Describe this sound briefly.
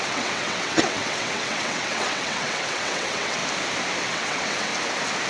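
Heavy rain falling steadily on a garden's grass and plants, an even hiss.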